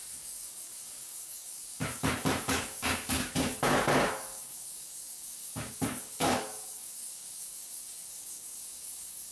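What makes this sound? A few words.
hammer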